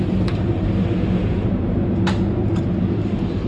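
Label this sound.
door latch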